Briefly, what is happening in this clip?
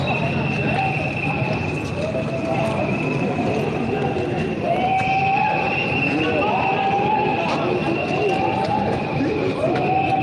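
Voices of a street crowd talking and calling out over one another.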